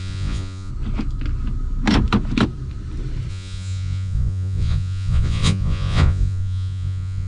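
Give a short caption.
Cabin of a Toyota Tacoma TRD Pro: a few clicks and a sharp knock.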